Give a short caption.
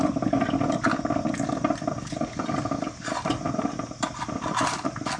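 Food frying in a pan on a gas stove, with repeated scrapes and clicks of a utensil against the pan over a steady hum.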